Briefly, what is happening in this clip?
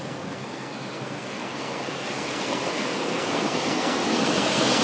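Ocean surf washing onto a sandy beach.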